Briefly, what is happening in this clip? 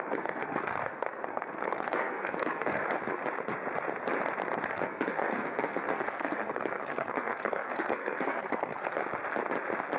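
Many fireworks going off at once, a continuous din of rapid, overlapping bangs and crackling with no pause.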